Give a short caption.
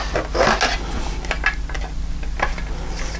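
Large tarot cards of thick, stiff cardstock being handled and slid against one another as they are sorted through. Scattered light clicks and taps, with a few short sliding swishes.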